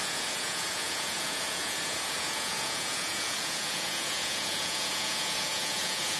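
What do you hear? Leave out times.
Stone-working machine grinding the edge of a large granite ring under a water spray: a steady grinding hiss with motor noise.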